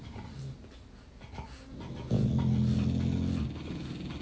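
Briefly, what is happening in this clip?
A dog snoring.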